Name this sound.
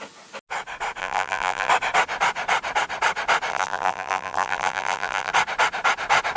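dog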